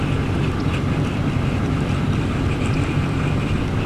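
Steady low rumble of background noise with no clear tone or rhythm.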